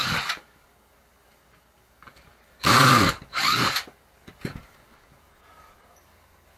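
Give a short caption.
Power drill driving screws into a wooden board frame in short bursts, its motor whine rising and falling with each trigger pull.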